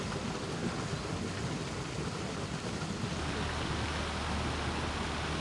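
Park fountain jets splashing into the basin: a steady rush of falling water, a little louder from about three seconds in.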